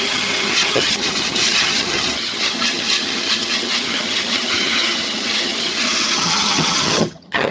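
Kitchen faucet running in spray mode, water hissing through a mesh air-conditioner filter and splashing into a stainless steel sink. It stops abruptly near the end.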